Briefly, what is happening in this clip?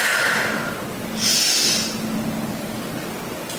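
A woman breathing hard through barbell back squats.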